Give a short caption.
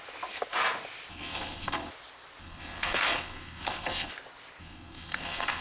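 Irregular scraping and knocking as a chimney inspection camera is fed down a metal wood-stove flue, its head and cable rubbing and bumping against the sooted pipe walls. The scrapes come in uneven bursts.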